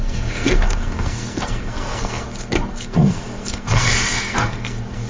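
Shrink-wrapped cardboard card boxes being handled and slid against one another: a few light knocks and scrapes, with a short rustle of plastic wrap partway through.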